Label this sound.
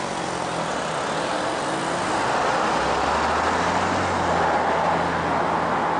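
engine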